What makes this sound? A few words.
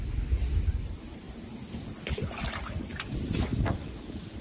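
boat hull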